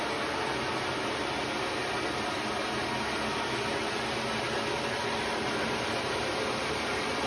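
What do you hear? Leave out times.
Honey extractor's V-belt and pulley drive running with a steady, noisy mechanical whir, which the owner takes for a dry bearing.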